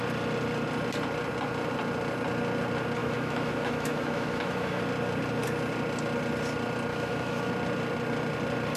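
Metal lathe running, its spindle turning at a steady speed with an even hum, while a part is checked for runout with a dial indicator. A few light clicks sound over the hum.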